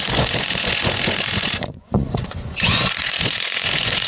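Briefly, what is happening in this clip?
Cordless impact wrench running M24 Hardlock nuts onto the bolts of a rail fishplate joint.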